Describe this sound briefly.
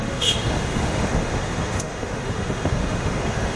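Busy city street traffic heard from a moving vehicle.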